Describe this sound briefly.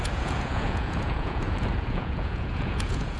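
Heavy wind buffeting on a bicycle-mounted camera's microphone while riding, with cars passing in the next lane.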